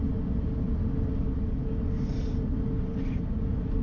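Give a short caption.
Steady low rumble of an Airbus A350 cabin on the ground after landing, with a constant hum from the engines at idle.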